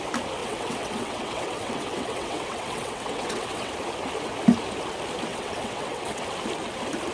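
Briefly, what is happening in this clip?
Shallow stream running steadily over stones. A few light knocks and clicks.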